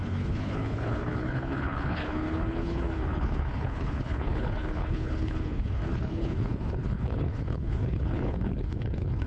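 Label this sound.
motorcycle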